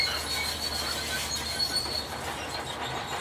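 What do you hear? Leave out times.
Tracked heavy machine working: its diesel engine runs with a steady low drone under a continuous grinding clatter of steel tracks. A high-pitched squeal comes and goes over it.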